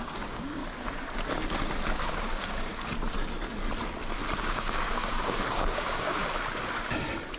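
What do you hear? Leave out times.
Mountain bike rolling fast down a wet dirt trail: a steady rushing of tyres and wind, with scattered clicks and knocks from the bike over the bumps.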